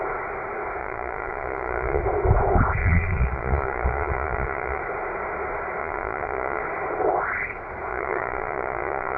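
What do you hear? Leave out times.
Shortwave receiver hiss from a Yaesu FT-450D transceiver's speaker on a quiet 80-metre band, held to the narrow single-sideband passband.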